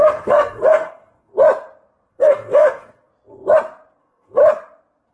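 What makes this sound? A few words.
dog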